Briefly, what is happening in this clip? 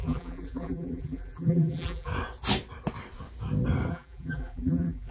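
Two dogs play-fighting, mouthing each other and giving low growls in several stretches.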